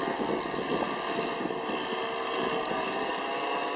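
Several radio-controlled model airplanes droning overhead, their engines and propellers at different, slowly shifting pitches, with wind noise on the microphone.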